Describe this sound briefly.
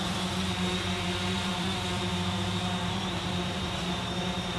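DJI Phantom 4 quadcopter flying low, its propellers giving a steady buzzing hum.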